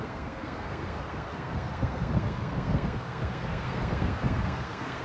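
Distant freight train, about two miles off, heard as a faint low rumble. Wind buffets the microphone over it.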